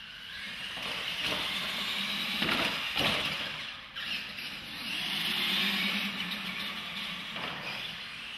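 Two electric R/C monster trucks racing on a concrete floor, their motors and gears giving a high whine that swells and fades as they accelerate past and run away. There is a sharp thump a little under three seconds in, as a truck comes off a ramp.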